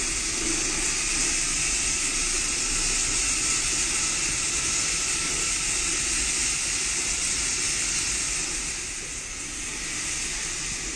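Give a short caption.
A steady hiss that runs on unbroken, easing slightly a couple of times.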